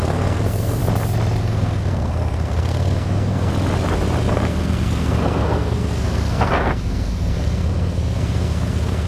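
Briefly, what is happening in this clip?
Harley-Davidson touring motorcycle V-twin engines running at low speed with a steady low throb.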